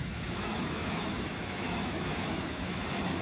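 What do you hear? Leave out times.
JR Central 313 series electric multiple unit passing close by on ballasted track.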